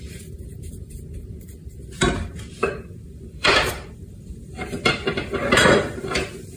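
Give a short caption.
Kitchen utensils and containers handled at a stovetop.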